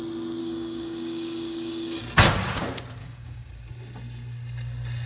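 A 12-gauge shotgun shell, set off by the laser cutter's beam, goes off with a single loud bang about two seconds in, over the laser cutter's steady hum.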